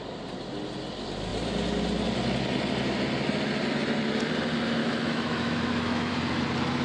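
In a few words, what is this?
fire truck engine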